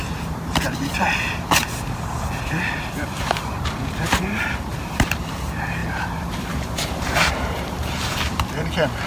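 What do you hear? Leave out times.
Boxing gloves hitting an Everlast strike shield held against the body.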